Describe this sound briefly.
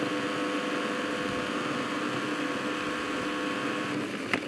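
Small electric chopper running steadily as it grinds almonds, with a steady motor hum and a grainy hiss from the ground nuts.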